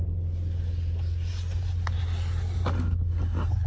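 A steady low hum inside a vehicle cabin, with a couple of faint clicks about two and three seconds in.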